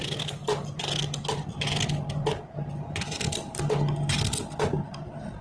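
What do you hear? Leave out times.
Fresh cucumber being cut into slices over a glass blender jar, the slices dropping in among the herbs: a run of short, irregular crisp cuts and soft knocks, over a faint steady low hum.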